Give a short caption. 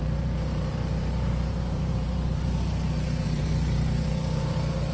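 Tractor engine running steadily at an even, unchanging pitch and level.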